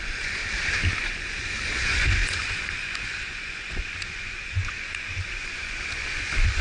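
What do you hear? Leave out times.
Steady rushing roar of high-water whitewater rapids around a kayak, with irregular splashes and low thuds of water and paddle strokes hitting the boat.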